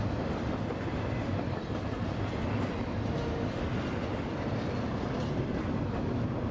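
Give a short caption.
Double-stack intermodal container train passing close by at speed: steady noise of the well cars' wheels running over the rails.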